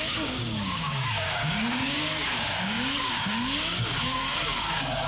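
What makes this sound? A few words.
drift car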